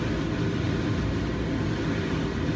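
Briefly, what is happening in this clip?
Gas stove burner running under a frying pan, a steady low rushing noise that does not change.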